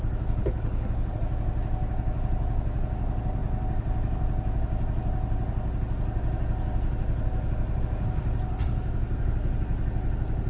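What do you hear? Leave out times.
A steady low engine hum, like a motor idling, running unchanged throughout.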